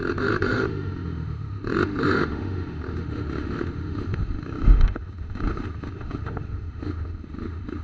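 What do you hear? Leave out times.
Off-road dirt bike engines running at low trail speed, the pitch rising and falling with the throttle.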